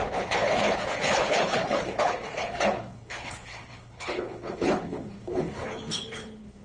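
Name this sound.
household items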